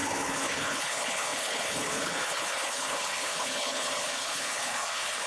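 Pulling tractor's engine running hard at high revs during a pull, its pitch sagging slightly as it works.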